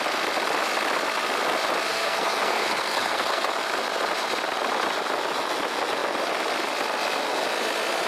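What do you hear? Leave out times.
Motorcycle engine running steadily at road speed, heard from the handlebars, mixed with a steady rush of wind and road noise.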